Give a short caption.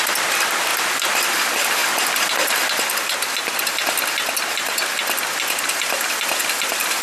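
Cooking sounds: light clinks and taps of utensils.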